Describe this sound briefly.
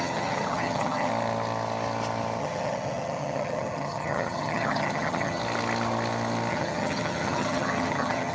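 Electric RC speedboat's motor whining at a steady pitch as the boat runs across the water.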